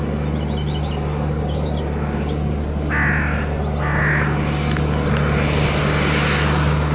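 JCB Fastrac 2155 tractor engine running at a steady drone under load while ploughing. Over it a crow gives two harsh caws, about three and four seconds in, a few faint bird chirps come about half a second in, and a rising hiss swells in near the end.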